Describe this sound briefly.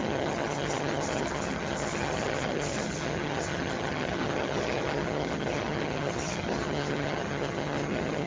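Passenger train coaches running along the track, heard from an open carriage window: a steady rumble and rush of wheels on rail and passing air.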